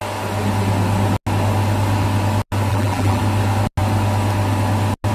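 Steady low hum with hiss, broken by short silent gaps about every second and a quarter.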